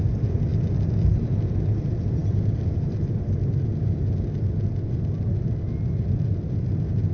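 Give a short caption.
Jet airliner cabin noise during the takeoff roll: the engines at takeoff power give a steady, loud, low rumble.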